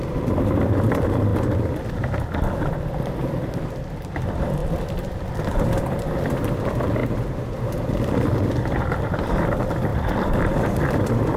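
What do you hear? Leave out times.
Longboard wheels rolling over a rough, gritty tarmac path: a continuous rumbling grind that swells and eases as the speed changes.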